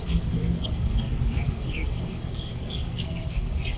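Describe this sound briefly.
Small birds chirping in many quick, short high notes throughout, over a steady low rumble.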